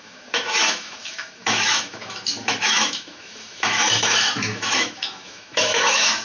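Spoons scraping and clinking against metal plates as people scoop up food, in short irregular strokes about once a second.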